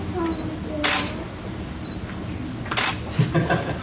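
Camera shutter firing twice, about a second in and again about three seconds in, each a sharp click, with a few smaller clicks and faint murmured voices after the second.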